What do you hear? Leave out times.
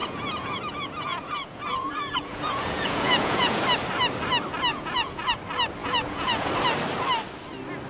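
Surf washing onto the beach in slow swells, with gulls calling in rapid runs of short, repeated notes in three bouts.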